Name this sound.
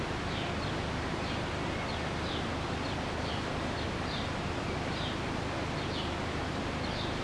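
outdoor ambience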